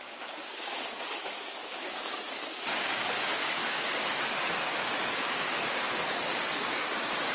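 Hill-stream water rushing down small rock cascades: a steady rush that jumps louder and deeper about two and a half seconds in.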